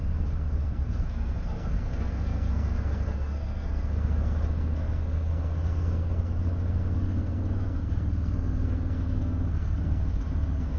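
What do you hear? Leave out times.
Motorcycle engine running steadily while riding, with wind noise over it.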